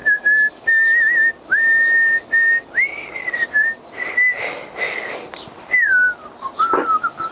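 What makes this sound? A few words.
whistling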